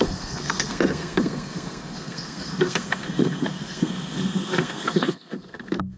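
Plastic tail-light assembly being handled and fitted into its opening in the car body: irregular light clicks and taps with rustling, dying away about five seconds in.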